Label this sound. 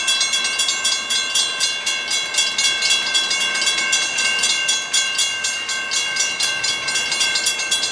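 crossing bell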